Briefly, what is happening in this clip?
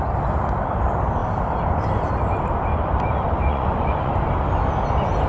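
Outdoor ambience: faint bird calls over a steady rushing noise.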